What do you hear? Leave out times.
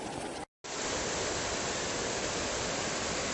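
Heavy rain pouring down and hitting the ground, a steady loud hiss.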